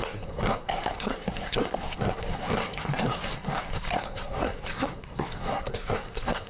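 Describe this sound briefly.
Crisp crunching and chewing of frozen ice coated in matcha powder, bite after bite in a dense, steady run.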